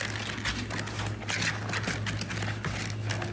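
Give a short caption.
Litter of 2.5-week-old Labrador puppies nursing: a steady run of wet suckling and smacking clicks with bodies shuffling against the plastic, and a few brief squeaks from the puppies.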